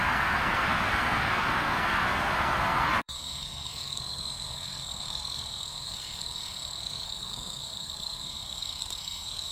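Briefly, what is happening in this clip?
Night insects trilling steadily in a continuous high chorus, over a low steady hum.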